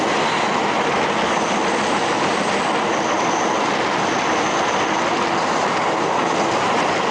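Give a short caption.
Diesel-hauled train running along the line, heard from an open coach window just behind the locomotive: a steady rumble and clatter of wheels over the rail joints.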